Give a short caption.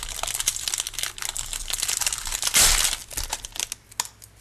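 Thin plastic wrap crinkling and crackling as it is peeled and pulled off a 4x4 speed cube by hand.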